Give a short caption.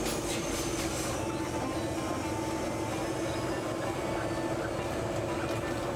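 Heavy tow truck's diesel engine running steadily at low speed, heard from the cab.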